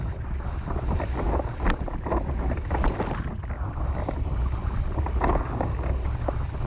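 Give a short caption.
Heavy wind buffeting the microphone over the hiss and irregular slaps of water against a windsurf board planing across choppy water.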